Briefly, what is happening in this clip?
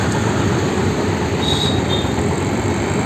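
Auto-rickshaw's small engine running steadily under way, mixed with road noise and surrounding traffic, heard from inside the open-sided cab.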